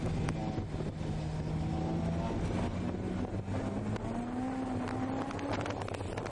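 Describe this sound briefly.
Honda S2000's four-cylinder engine heard from the open-top cabin under hard acceleration on track. The revs climb and drop repeatedly with each pull and gearshift.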